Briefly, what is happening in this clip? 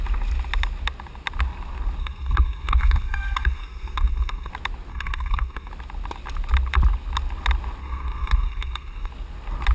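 Mountain bike running fast down a rough dirt trail: tyres on dirt and loose rock, with frequent sharp knocks and rattles from the bike over bumps, heaviest in a few rough stretches. A steady low rumble of wind on the microphone runs underneath.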